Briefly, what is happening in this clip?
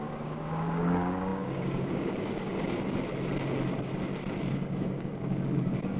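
Small BMC saloon car engines revving hard over rough dirt ground, the engine note climbing and falling as the drivers work through the switchback.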